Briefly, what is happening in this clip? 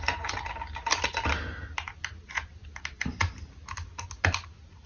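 Scattered small clicks and light scrapes of a Nest thermostat's plastic and metal housing being handled and worked with a precision screwdriver.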